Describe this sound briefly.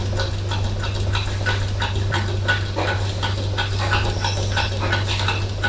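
Dog scratching and pawing at a glass balcony door with its claws.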